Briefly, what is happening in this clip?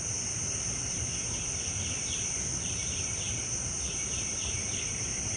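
Steady high-pitched drone of insects in the field and trees.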